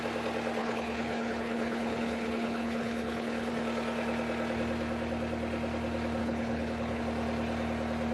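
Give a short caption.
Cummins diesel engine of a ride-on construction sweeper idling steadily.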